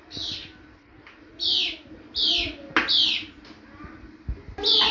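A bird calling in short, loud chirps, each sweeping downward in pitch, about five of them at uneven intervals. A sharp click comes about three seconds in.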